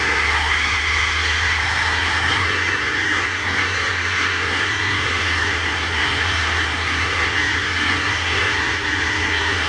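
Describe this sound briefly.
Paramotor's two-stroke engine and propeller running steadily in flight.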